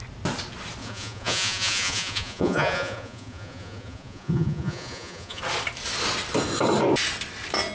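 Metal scraping, rubbing and clunking in irregular short bursts as a BMW E46 rear differential is worked up into its subframe mounts. There is a brief lull about a third of the way through.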